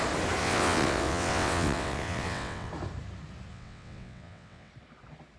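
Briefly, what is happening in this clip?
Tobu 70000 series electric commuter train running past close by: a loud rush of wheels on rail with a couple of heavy thuds.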